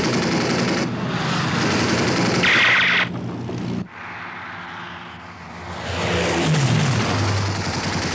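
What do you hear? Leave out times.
WWII fighter aircraft piston engines droning steadily, with a pitch sliding down as a fighter dives.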